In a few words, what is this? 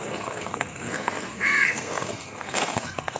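bird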